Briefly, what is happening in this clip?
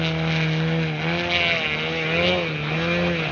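Large RC aerobatic plane's ZDZ 180 gasoline engine with Pro-RC canister mufflers, holding the plane in a nose-up hover.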